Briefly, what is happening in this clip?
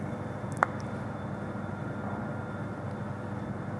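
Steady room hum.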